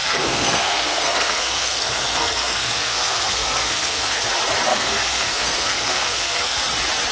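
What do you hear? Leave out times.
Water pouring down a pool waterslide and splashing into the pool: a steady, loud rush of falling water.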